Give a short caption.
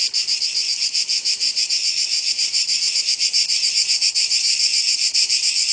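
A steady, unbroken chorus of cicadas, a dense rapid buzzing that holds at one level throughout.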